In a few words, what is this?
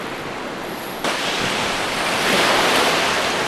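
waves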